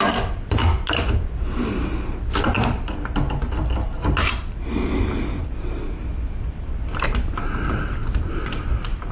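Sporadic metallic clicks and clinks, a handful at irregular spacing, from a Liftmaster garage door opener's slack drive chain being worked by hand to walk it off its sprocket.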